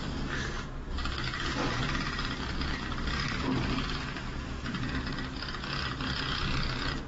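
Handheld battery milk frother whirring in a glass of cold milk and instant coffee, whipping it to foam. It runs steadily for about six seconds, then stops.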